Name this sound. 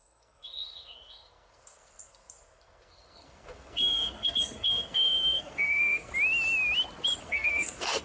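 bird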